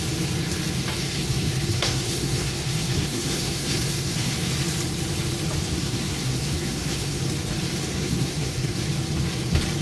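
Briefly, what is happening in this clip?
Chicken pieces sizzling as they fry in a nonstick frying pan, stirred with a spatula, with a few sharp taps of the spatula on the pan.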